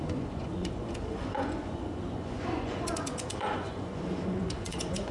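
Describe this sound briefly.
Ratchet torque wrench working the water pump bolts: scattered single metallic clicks and a few short runs of quick ratchet ticks as the bolts are run in and taken to the first-stage 5 Nm.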